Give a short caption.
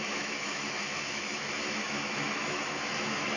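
Dornier 228 twin-turboprop taxiing, its two Garrett TPE331 engines and propellers running at low power as a steady drone of many tones over a hiss.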